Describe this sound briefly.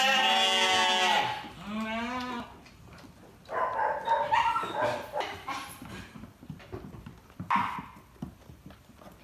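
Sheep bleating.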